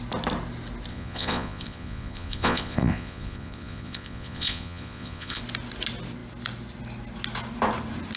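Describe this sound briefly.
Scattered small clicks and taps as a clipper's metal toggle switch and its wire terminals are handled and pushed through the plastic switch cap.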